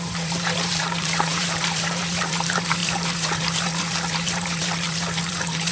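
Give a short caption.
Water pouring in streams from a top-loading washing machine's fill spout onto a drum full of suds.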